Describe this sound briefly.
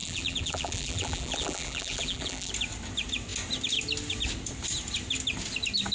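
Month-old chicks calling in a wire cage: quick runs of high chirps keep repeating, with some short lower clucking notes and now and then a sharp knock.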